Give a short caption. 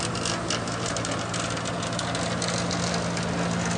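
A tractor engine running steadily under load while the tractor-mounted Raptor 180 implement works through tomato vines, with constant clattering and rattling of plant material and debris in the machine.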